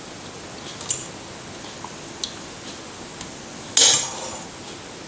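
Metal fork knocking against a stainless steel pot while fishing cooked white asparagus out of the water: a few light taps, then one loud clink about four seconds in that rings briefly.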